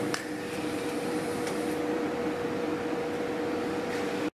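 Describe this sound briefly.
Steady workshop machinery hum with a constant mid-pitched tone, with a few light metal clinks over it.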